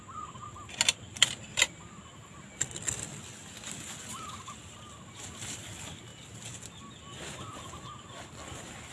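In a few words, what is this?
quail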